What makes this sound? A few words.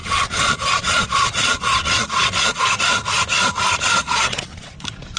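hand saw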